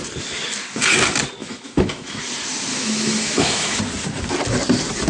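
Cardboard cartons being handled: a boxed portable power station is pulled out of its outer shipping box, with a sharp knock at the start, a scraping rush of cardboard on cardboard about half a second in, another knock, then rustling and bumping.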